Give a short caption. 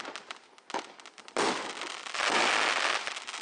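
Aerial fireworks display.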